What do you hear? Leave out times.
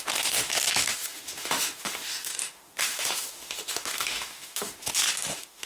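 Loose plastic LEGO pieces clicking and clattering onto a wooden tabletop as a paper LEGO parts bag is shaken out and crinkled.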